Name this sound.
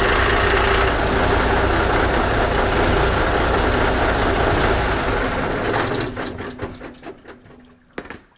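truck engine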